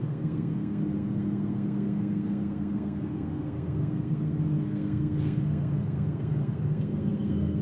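Steady low mechanical hum of body-shop machinery, holding a few constant low tones, with a brief hiss about halfway through.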